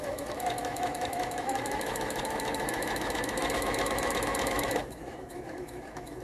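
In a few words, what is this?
sewing machine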